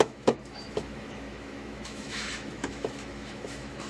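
Audi D4 driveshaft being rocked by hand at its center support bearing carrier, giving a few light knocks, most of them in the first second, over a steady background hum.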